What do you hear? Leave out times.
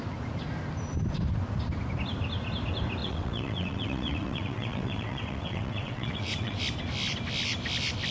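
Male boat-tailed grackles calling in courtship display.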